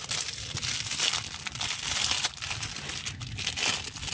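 Plastic wrapping of a Hot Pocket crinkling and rustling irregularly as it is handled and pulled open by hand.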